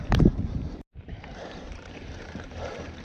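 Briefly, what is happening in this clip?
Mountain bike riding down a rough dirt and rock trail: tyres rumbling over the ground, with frequent knocks and rattles from the bike jolting over bumps.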